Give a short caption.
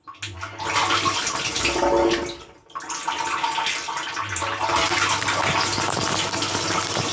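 Water from a running Electrolux dishwasher's spray arms spraying and splashing over the dishes and racks, heard from inside the tub.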